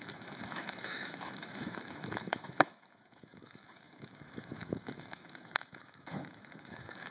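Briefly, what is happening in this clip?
Large wood bonfire burning.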